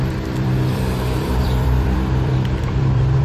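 A car engine idling steadily, a low even hum that swells slightly near the end.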